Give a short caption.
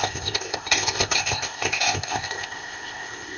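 Hand-held turning tool cutting a long wooden spindle spinning on a lathe: uneven rasping scrapes that swell and fade as the tool works along the wood.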